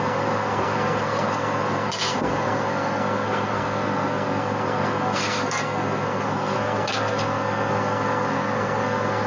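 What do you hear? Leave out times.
TIG welding set humming steadily, with scattered clicks.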